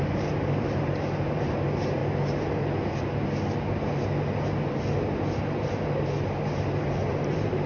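Steady low hum and hiss of background noise, with a faint, even ticking about four times a second.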